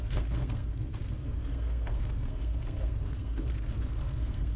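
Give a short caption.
Mountain bike riding over a dirt trail: a steady heavy rumble of wind and vibration on the microphone, with frequent small clicks and rattles from the bike jolting over the bumps.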